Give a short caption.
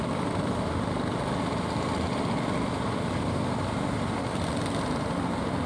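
Steady drone of fishing-boat engines motoring in through the surf, over the wash of breaking waves.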